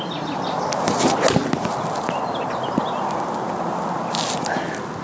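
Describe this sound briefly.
A six iron striking a golf ball in a full swing.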